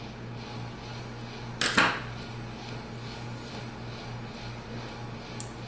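A small metal screwdriver knocks and scrapes briefly against the tablet's frame and board about two seconds in, over a steady low hum. A faint tick follows near the end.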